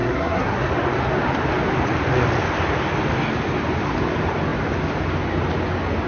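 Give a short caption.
Steady city street traffic noise with a low hum underneath, unbroken throughout.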